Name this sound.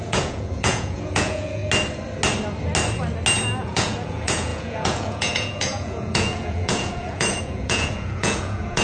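hammer and anvil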